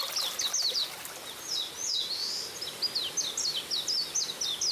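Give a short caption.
Small songbirds singing and chirping in quick trills and twitters, phrase after phrase.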